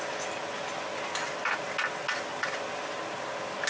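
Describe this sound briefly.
Flat metal scrapers clinking and tapping against a steel griddle tray of frying shredded potato cake: scattered sharp clicks.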